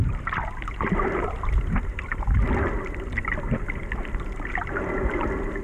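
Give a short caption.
Water heard through an underwater camera: a muffled low rushing that swells and eases, with scattered crackles and clicks throughout.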